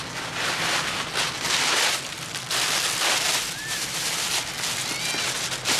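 Rustling and handling noises in irregular bursts, the loudest about one and a half seconds in, with a few short bird chirps near the end.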